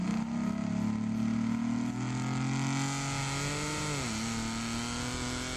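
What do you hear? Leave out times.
Toyota pickup truck's engine revving hard as it pulls through a mud bog pit.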